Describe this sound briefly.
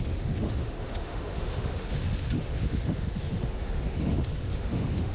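Wind buffeting a bicycle-mounted action camera's microphone while riding, with low road rumble and scattered small clicks and rattles.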